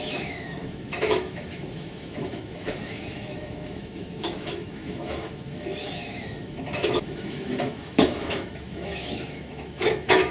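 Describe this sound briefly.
Hydraulic dog grooming table being worked: scattered clicks and knocks from its metal frame and foot-pumped lift, with short rubbing swishes in between.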